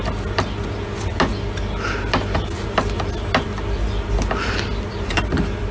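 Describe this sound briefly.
Scattered small clicks and taps of a hand screwdriver turning screws into the plastic top cover of a Stihl MS170 chainsaw, with light knocks of the tool against the housing.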